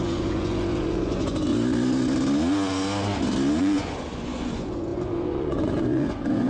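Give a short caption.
Honda CR500's two-stroke single-cylinder engine revving up and down with constant throttle changes while being ridden.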